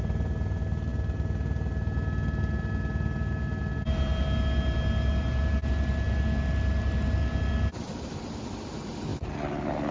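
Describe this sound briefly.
Helicopter cabin noise: the rotor's fast steady beat under a constant turbine whine, cut together from several clips so the level jumps abruptly a few times.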